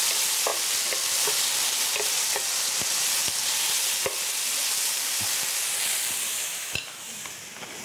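Chopped onion and tomato sizzling in olive oil in a hot pan, stirred with a wooden spoon that knocks and scrapes against the pan now and then. The sizzle drops off after a sharp knock about six and a half seconds in.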